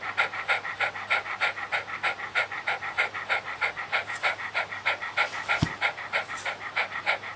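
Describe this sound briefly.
Shiba Inu panting faintly in a quick, even rhythm.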